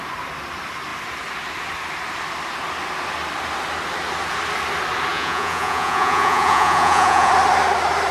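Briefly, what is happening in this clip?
Boeing 777-200ER's Rolls-Royce Trent jet engines running as the airliner taxis after landing.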